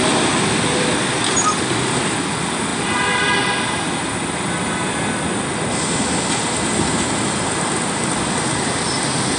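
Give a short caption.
R68-series subway train pulling out of an elevated station and running away down the track with a steady rumble.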